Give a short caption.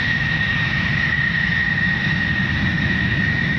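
Single-engine F-16 fighter's jet engine during takeoff: a steady loud roar with deep rumble underneath and a constant high whine on top, unchanging throughout.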